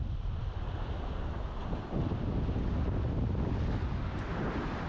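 Sea waves breaking and washing over a rocky shoreline, a steady surf wash that swells louder near the end, with wind rumbling on the microphone.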